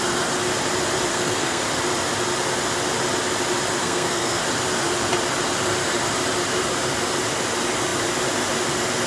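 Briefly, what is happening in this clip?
Bottle labeling machine for empty PET bottles running steadily, applying OPP wrap-around labels.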